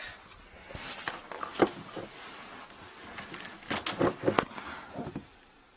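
Scattered light knocks, clicks and rustling as a worker handles tools and shifts about, with a cluster of knocks about four seconds in.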